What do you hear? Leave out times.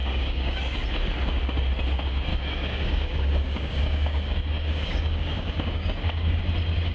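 Commuter train passing over a level crossing.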